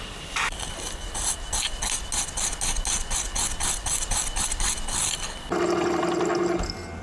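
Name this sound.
brush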